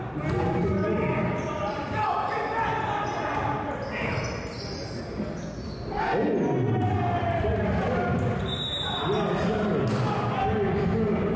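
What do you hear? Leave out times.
Basketball bouncing on a gym floor during play, under the steady chatter and shouts of players and onlookers, echoing in a large gymnasium.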